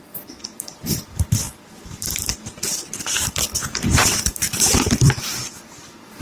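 Close handling noise: irregular rustling, crinkling and clicks from clothing and the phone being moved about, loudest about five seconds in.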